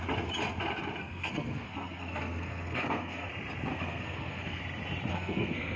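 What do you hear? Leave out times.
Hydraulic crawler excavator (Komatsu PC210) running, with loud clattering and banging of large rocks as the bucket scoops boulders and drops them into a steel dump-truck bed.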